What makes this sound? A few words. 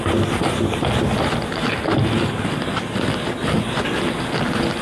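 whiteboard eraser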